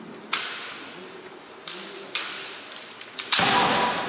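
Bamboo shinai knocking against each other in a few sharp clacks during a kendo bout. Near the end comes a heavy stamp of a bare foot on the wooden floor with a strike, the loudest sound, ringing on in the hall.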